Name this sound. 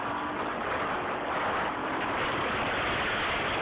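ATV engine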